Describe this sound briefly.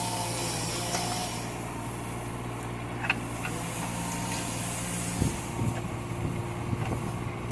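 Kubota K008 mini excavator's small diesel engine running steadily under hydraulic load, with scattered sharp metallic clanks and knocks from the bucket and its linkage as it digs and pulls at bush roots.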